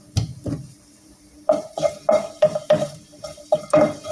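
Wooden spatula stirring garlic in hot oil in a nonstick frying pan, scraping and knocking against the pan in a quick run of strokes, about four a second, that starts about a third of the way in. A light sizzle of the garlic frying runs under the strokes.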